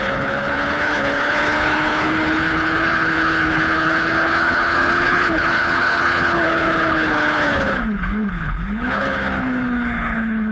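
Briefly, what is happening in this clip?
Superbike engine running hard at high revs.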